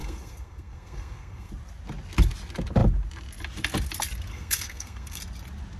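Clicks, rustling and two dull thumps from someone moving about inside a stopped car, over a low steady rumble. The thumps come about two and a half and three seconds in, and a few sharp clicks follow a second or two later.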